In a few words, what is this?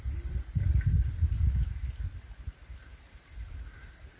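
bird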